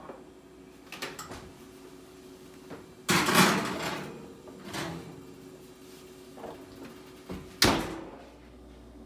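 A kitchen oven door opening with a long scraping swing about three seconds in, a glass baking dish clinking as it is set on the metal rack, and the door shut with a sharp knock about seven and a half seconds in.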